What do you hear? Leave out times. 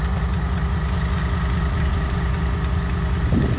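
KiwiRail DL-class diesel-electric locomotive.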